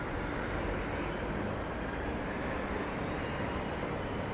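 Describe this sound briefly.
Steady outdoor ambience with a low, even rumble.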